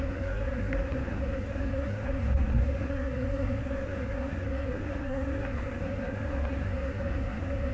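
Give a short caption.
Steady electrical hum in the recording.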